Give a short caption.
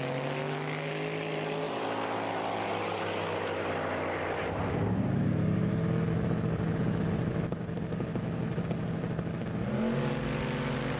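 Drag-race car engines at the starting line, revving up and holding steady at high revs, several times over.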